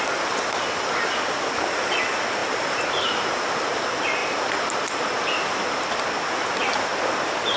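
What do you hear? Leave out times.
Steady rush of a small forest stream, with short high chirps scattered throughout.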